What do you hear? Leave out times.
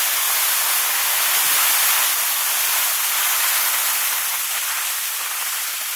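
Steady hiss of skis sliding over snow.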